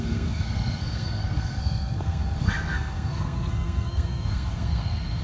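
Twin 90 mm electric ducted fans of a Freewing F-15 Eagle RC jet whining in flight, a thin high whine that drifts slightly lower in pitch, over a steady low rumble. A short bird call comes about two and a half seconds in.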